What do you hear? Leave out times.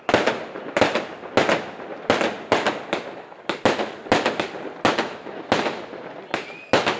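Fireworks going off at close range.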